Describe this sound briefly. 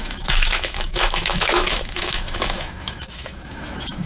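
A Topps Gypsy Queen trading-card pack wrapper being torn open and crinkled by gloved hands.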